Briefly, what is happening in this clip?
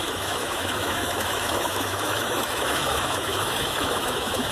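Water of a stream flowing and trickling steadily.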